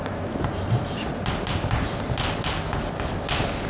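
Chalk writing on a chalkboard: a quick run of faint, short taps and scratches, about seven of them, as a short label is chalked on.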